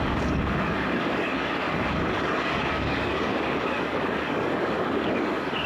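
Boeing C-17 Globemaster III's four turbofan engines running on the ground at taxi power: steady jet engine noise.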